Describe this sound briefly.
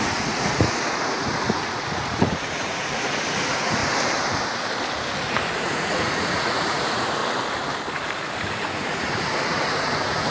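Black Sea surf: choppy waves breaking and foaming in the shallows.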